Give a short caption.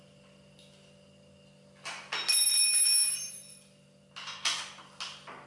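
Parts of an office chair being handled and fitted by hand: a few light clicks.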